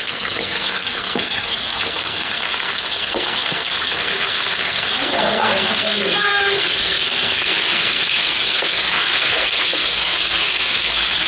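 Poa fish sizzling as they fry in hot oil in a wok-shaped pan, the sizzle growing louder about halfway through. A wooden spatula gives a few light clicks against the pan as the fish are turned.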